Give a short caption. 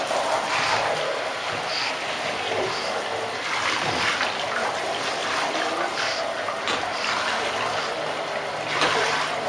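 Handheld shower head spraying water onto a dog's fur in a bathtub: a steady rush of running water.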